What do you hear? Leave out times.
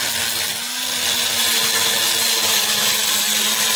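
Angle grinder with an abrasive grinding disc running at a steady speed while grinding rust off an iron railing, with a steady motor whine under a loud grinding hiss.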